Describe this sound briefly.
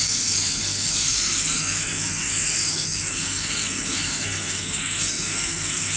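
Gravity-feed airbrush spraying paint with the air regulated to about 15 psi: a steady high hiss that swells and eases slightly as the trigger is worked.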